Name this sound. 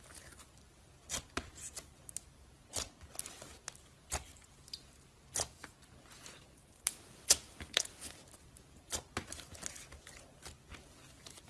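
slime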